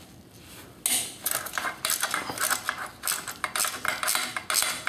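Metal clinking and rattling as the exhaust muffler is worked loose and pulled off a two-stroke bicycle engine's cylinder: a quick, irregular run of clicks and clanks starting about a second in.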